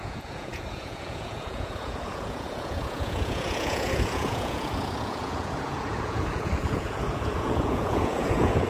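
Road vehicle noise: a steady rush of traffic or tyres that swells about three and a half seconds in and again, louder, near the end.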